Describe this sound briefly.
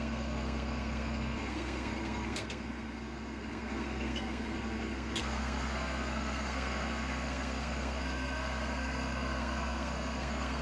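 Caterpillar 3116 turbocharged six-cylinder diesel of a Cat AP-1050 asphalt paver idling steadily.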